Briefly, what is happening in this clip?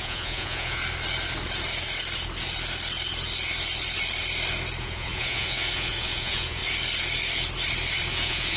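Scroll saw running, its reverse-tooth blade cutting a fretwork pattern in thin wood: a steady rapid mechanical chatter over a low motor hum.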